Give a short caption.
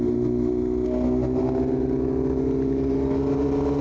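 BMW M1000RR's inline-four engine pulling hard at high revs under full throttle.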